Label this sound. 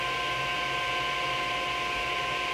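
table saw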